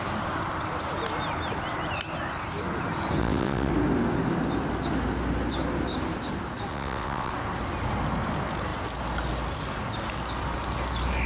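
Outdoor background: small birds chirp now and then over a low rumble, which grows louder about three and a half seconds in.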